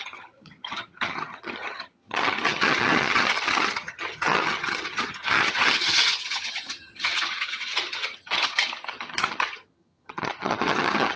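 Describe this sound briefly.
Lay's foil-lined chip packets crinkling and rustling as they are handled and opened by hand, a dense, continuous crackle with a couple of brief pauses.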